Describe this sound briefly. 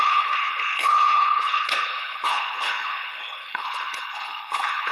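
Pickleball paddles striking a hard plastic ball during rallies.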